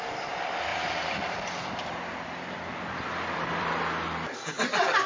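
Road traffic with a vehicle engine running, a steady low hum that cuts off suddenly about four seconds in.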